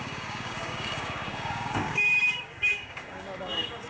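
A vehicle horn honks twice about two seconds in, a longer beep and then a short one, over a nearby engine running and general street noise.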